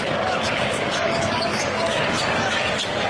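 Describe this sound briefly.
Arena sound of a live basketball game: a steady crowd hubbub with a basketball dribbling on the hardwood court and short sharp court sounds.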